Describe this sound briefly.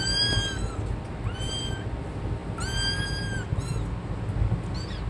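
Kitten mewing: about ten short, high-pitched mews in a row.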